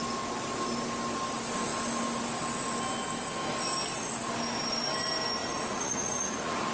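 N700-series Shinkansen train pulling into the platform and slowing: a steady running rumble with a constant hum. From about three seconds in, several short high-pitched squeals rise over it.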